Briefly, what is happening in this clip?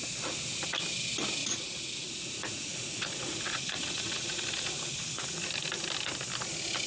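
Scattered metal clicks, taps and the odd ringing clink of a wrench worked on a truck's front brake caliper bolts, which are being turned out slowly by hand, over a steady background hiss.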